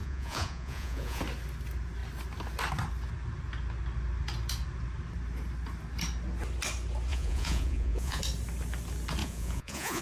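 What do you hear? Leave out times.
A bassinet being unboxed and assembled.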